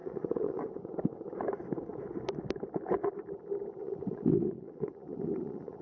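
Muffled underwater ambience: a steady low rumble with many scattered small clicks and crackles, and two sharp ticks about two seconds in.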